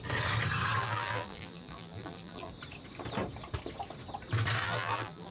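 Two short, noisy farm-animal calls, one about a second long near the start and a shorter one near the end.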